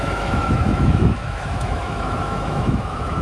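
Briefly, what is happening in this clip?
Low steady rumble of an idling vehicle engine.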